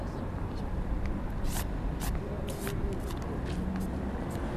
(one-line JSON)
{"title": "Santa Barbara, Lviv, Lvivska oblast, Ukraine - Cars and people on Sunday morning during covid lockdown", "date": "2020-04-12 09:10:00", "description": "This is a week before Easter in the eastern church, and the Easter in the western church. There are some people walking around in masks, cars passing by. Light wind.\nRecorded using ZOOM H1 with a self-made \"dead cat\".", "latitude": "49.78", "longitude": "24.06", "altitude": "338", "timezone": "Europe/Kiev"}